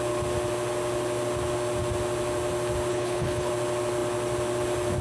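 Steady electrical hum with two constant tones over a faint hiss, unchanging throughout.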